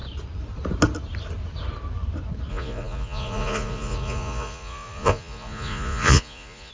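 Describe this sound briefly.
Chopping goat meat and bone on a tree-stump block: four sharp chops.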